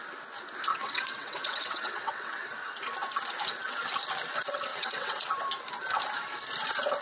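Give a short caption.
Water running and splashing steadily in a stainless steel kitchen sink.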